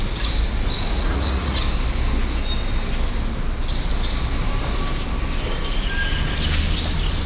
Anshuo Rd., Daren Township, Taitung County - in the morning
in the morning, Various bird tweets, traffic sound, Broadcast message sound, Chicken roar, Beside the school
Binaural recordings, Sony PCM D100+ Soundman OKM II